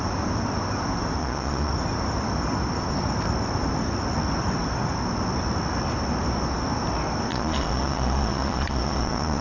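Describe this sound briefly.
Outdoor ambience of insects trilling steadily in one high, unbroken tone.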